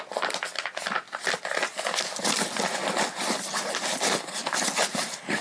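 Crinkling and rustling as an item is handled and pushed into a backpack, in quick, irregular crackles.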